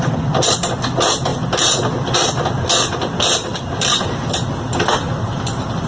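Socket ratchet wrench ratcheting on a mower bolt in short repeated strokes, about one every half second, as a fastener is worked loose; the strokes stop near the end.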